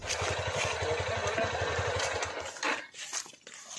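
Motorcycle engine running with an even, rapid pulse, then stopping a little past halfway, followed by a few sharp clicks and knocks.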